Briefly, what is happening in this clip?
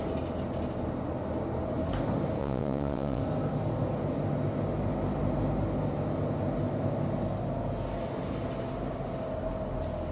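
Mercedes-Benz O530G Citaro Facelift articulated diesel bus heard from inside while driving: a steady engine drone with a high whine that wavers slightly up and down.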